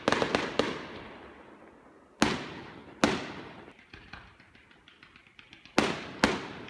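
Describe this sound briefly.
Aerial firework shells bursting.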